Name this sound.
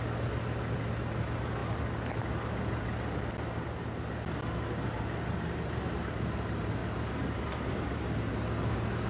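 car engine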